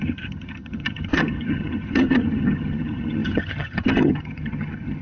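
Mountain bike rolling downhill over a rough dirt trail: a steady low tyre rumble and drivetrain rattle, picked up through the bike by a frame-mounted camera. Several sharp knocks come as the bike hits bumps, the loudest about one and a half seconds in and just after two seconds.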